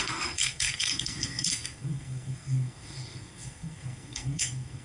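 Small hand tube cutter turned around an aluminium capacitor can, its cutting wheel scraping and clicking as it scores the can to cut the top off. There is a run of quick scraping clicks in the first two seconds and a single sharp click later.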